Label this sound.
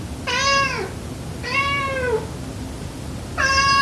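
cat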